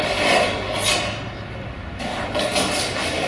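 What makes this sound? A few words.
tram wheels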